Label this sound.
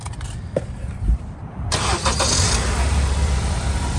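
car engine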